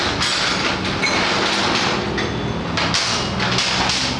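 Metal hand tools clinking and knocking on a steel lift platform, over a steady mechanical hum with a low drone.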